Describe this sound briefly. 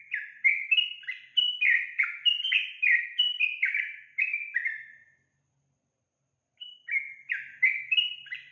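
Female yellow-vented bulbul (trucukan) singing loudly: three rapid chattering phrases of short notes, many sliding down in pitch.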